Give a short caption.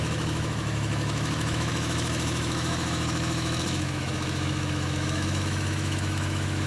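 Hot-farm-class pulling tractor's turbocharged diesel engine running flat out under load as it drags a weight-transfer sled.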